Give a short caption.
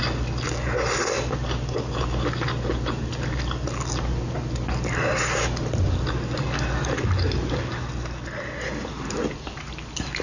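A person chewing and slurping bakso, noodles and meatballs in soup.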